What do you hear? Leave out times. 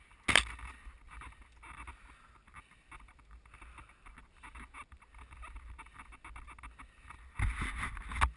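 Mountain bike riding over a dirt singletrack, heard from a camera on the moving rider: a steady rumble and rattle of tyres and frame over the trail, with wind on the microphone.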